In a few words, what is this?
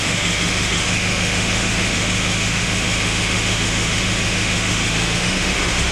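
car engine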